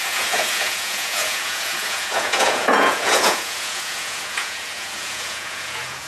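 Diced basa (Vietnamese catfish) sizzling in olive oil in a frying pan with diced potato and onion, the fish just starting to cook, while a utensil stirs it. A louder stretch of stirring and scraping comes about two and a half seconds in.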